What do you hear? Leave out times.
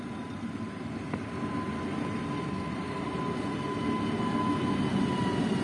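Newag Impuls electric multiple unit pulling into the stop, its traction-motor whine slowly falling in pitch as it slows, and the rumble of its wheels on the rails steadily growing louder as it nears.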